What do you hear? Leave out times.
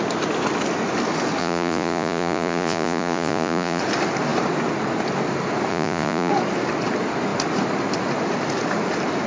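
Steady rush of river water running over rocks and a low weir, with faint light splashes now and then from a dog wading in the shallows.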